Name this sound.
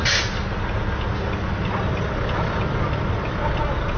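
semi truck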